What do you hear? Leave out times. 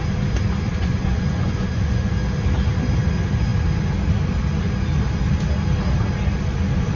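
Steady low rumble of airliner cabin noise aboard a Boeing 787-8, even and unchanging throughout.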